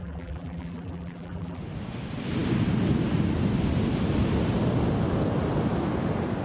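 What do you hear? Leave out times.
Big ocean waves crashing on the shore.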